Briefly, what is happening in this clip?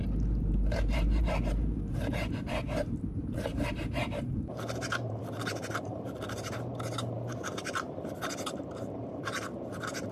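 A kitchen knife chopping soft salted pickled greens on a wooden cutting board: a run of irregular taps of the blade on the board.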